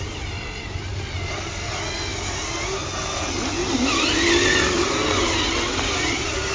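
Radio-controlled toy dump truck driving, its motor sound wavering up and down in pitch with the throttle and loudest about four to six seconds in.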